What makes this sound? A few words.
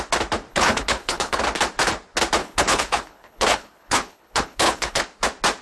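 firecrackers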